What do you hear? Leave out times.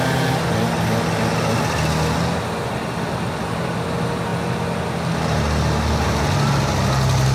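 Vermeer stump grinder running at working speed as its cutter wheel grinds into a tree stump, with a gritty chewing noise over the engine; the engine note dips and recovers several times as the wheel bites.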